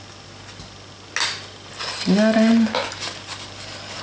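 Square origami paper being folded and tucked by hand: light rustling, with one sharp crackle of the paper about one and a half seconds in.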